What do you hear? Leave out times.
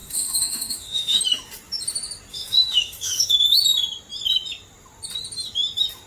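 A flock of babblers calling.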